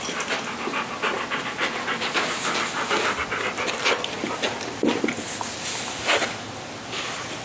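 Dog panting rapidly at close range, with a few sharp knocks in the middle, the loudest about four and a half seconds in.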